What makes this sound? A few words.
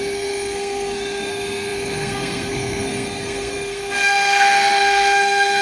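CNC router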